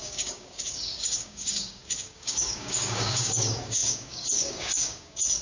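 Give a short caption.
House sparrow nestlings begging as an adult feeds them at the nest hole.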